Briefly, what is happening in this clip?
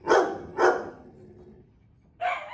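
Dogs barking in shelter kennels.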